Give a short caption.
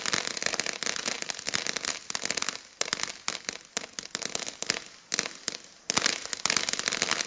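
Mama Mia ground fountain firework spraying sparks with a steady hiss.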